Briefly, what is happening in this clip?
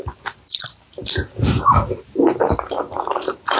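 A person chewing a mouthful of acorn-jelly salad with lettuce and raw vegetables close to a clip-on microphone.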